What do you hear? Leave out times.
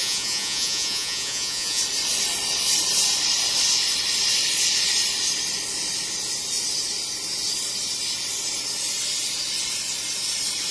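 Carbon arc torch held on the steel of a warped excavator stick, giving a steady hiss that swells and eases a little, as it heats the metal for reshaping.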